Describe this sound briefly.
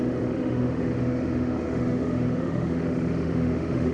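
Kubota G6200H lawn tractor's diesel engine running steadily while mowing tall grass.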